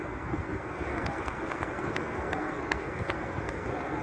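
Steady outdoor wind noise on the microphone, with a few light scattered taps and faint far-off voices.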